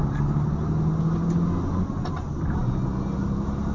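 Motor vehicle engine running steadily with a low road rumble, as picked up by a dashcam.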